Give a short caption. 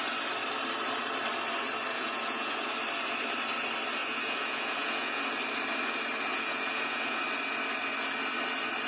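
Abrasive cut-off grinding disc on a machine spindle grinding the tooth slots of a steel gear blank: a steady, unbroken grinding with a constant whine, the disc under load in the cut.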